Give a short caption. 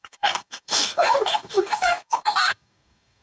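Babies' short squeals and babbling.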